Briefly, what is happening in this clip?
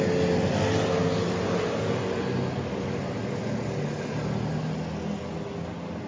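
City street traffic: car engines running and passing close by.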